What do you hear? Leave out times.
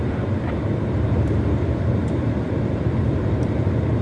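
Diesel locomotive idling at the head of a stationary passenger train: a steady low engine rumble.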